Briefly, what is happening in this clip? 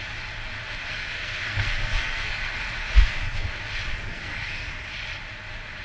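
Snowboard sliding and carving over packed snow, a steady scraping hiss, with wind buffeting the microphone.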